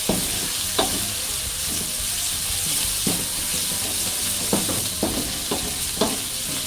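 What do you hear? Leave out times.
Stir-frying in a metal wok: a steady sizzle of hot oil under chicken, chillies and wood ear mushrooms, with the spatula scraping and knocking against the wok at irregular intervals.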